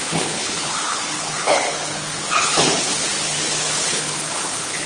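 Steady hiss of background room noise with a faint low hum, broken by two or three short faint sounds between about two and three seconds in.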